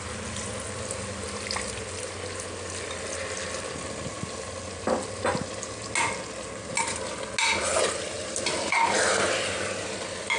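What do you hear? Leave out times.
Large steel spoon stirring jackfruit curry in an open pressure cooker, knocking and scraping against the pot in clusters of sharp clinks over a steady sizzle of the masala cooking.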